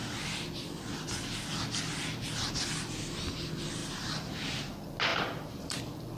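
Whiteboard duster wiping across a whiteboard in a series of soft, hissy strokes, followed about five seconds in by a knock and, just after, a sharp click, the two loudest sounds.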